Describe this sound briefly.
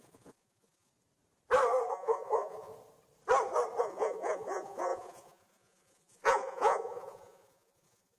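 A dog left chained out in the snow, barking in loud runs of quick barks.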